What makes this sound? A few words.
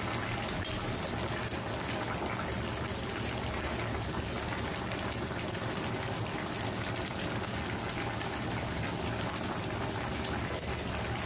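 boiling soup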